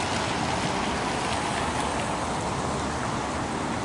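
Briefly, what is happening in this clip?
Steady hiss of vehicle tyres on wet pavement.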